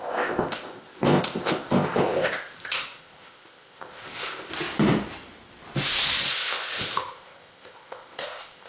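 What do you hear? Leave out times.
A hard plastic lens case being opened and a large telephoto lens lifted out and handled: scattered knocks, rubbing and rustling.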